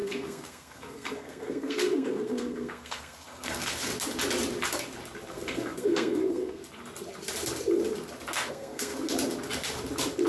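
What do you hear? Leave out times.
A flock of domestic pigeons cooing over one another in repeated low warbling calls, with frequent sharp clicks of beaks pecking grain from a feed tray.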